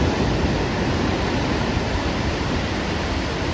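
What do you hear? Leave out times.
Ocean surf breaking and washing up the shore, a steady rushing, with wind rumbling on the microphone.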